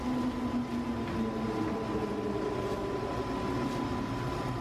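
Vegetables stir-fried in an aluminium wok over a gas burner: a steady low rumble with sizzling, and a metal spatula stirring and scraping the pan, under a constant thin high whine.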